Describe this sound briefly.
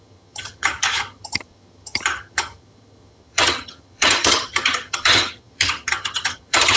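Computer keyboard typing: a few scattered key clicks.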